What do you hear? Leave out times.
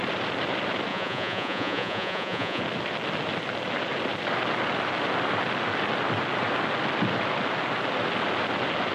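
Storm effect on an old film soundtrack.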